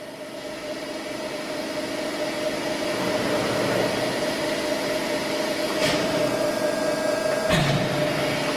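Haco CNC hydraulic press brake running, its hydraulic unit giving a steady hum with a clear mid-pitched tone that grows louder over the first few seconds. Two sharp clicks come about six and eight seconds in, the second with a dull thump, as the machine is worked from its control stand.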